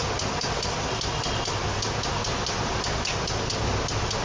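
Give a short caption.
Knife blade cutting quickly through a beetroot held in the hand.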